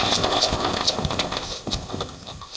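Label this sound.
diesel engine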